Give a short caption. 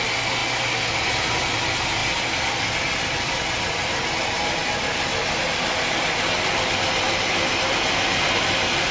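Band sawmill running steadily, its band blade sawing lengthwise through a dense acacia log, with a high hiss over the machine noise.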